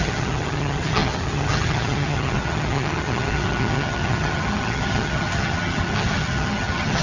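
City bus engine and road noise heard from inside the moving bus: a steady low rumble, with a faint high whine that comes in about two and a half seconds in.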